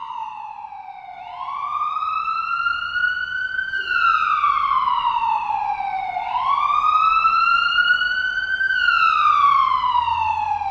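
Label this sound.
siren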